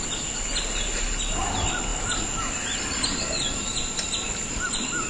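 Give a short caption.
Forest ambience: many short bird chirps scattered over a steady high-pitched insect drone.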